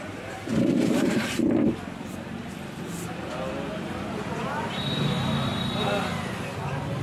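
Indistinct voices of people talking in the background, with two loud bursts about half a second in and a faint steady high tone for a second or so past the middle.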